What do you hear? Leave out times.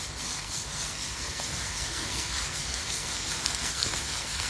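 Microfiber cloth rubbing back and forth over the casing of a Sony MiniDisc Walkman MZ-N710, wiping multi-surface cleaner into old sticky label residue: a steady, fine hiss.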